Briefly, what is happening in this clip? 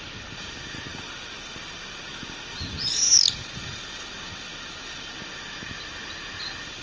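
Swallows calling in flight.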